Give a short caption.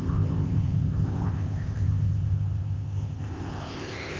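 Mopar muscle car engine with a deep exhaust rumble, revving up and down as the car drives off.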